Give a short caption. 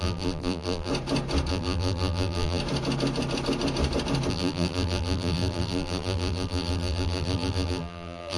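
Automated solder paste dispenser at work: the gantry and dispense head move rapidly from dot to dot, making a fast, steady mechanical chatter of clicks over a pulsing motor hum.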